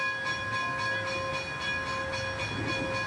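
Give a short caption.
Wilmington & Western 4-4-0 steam locomotive No. 98 moving slowly, with a steady hiss of steam and a steady high-pitched whine.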